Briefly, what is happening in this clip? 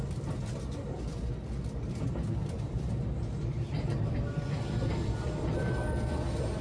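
Interior of a JR West 289 series electric train: a steady low running rumble.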